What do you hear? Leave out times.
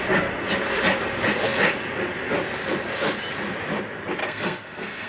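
RhB G4/5 steam locomotive chuffing as it moves off.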